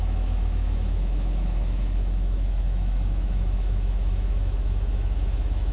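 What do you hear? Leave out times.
Semi truck driving down the road: a steady, low engine drone with road noise.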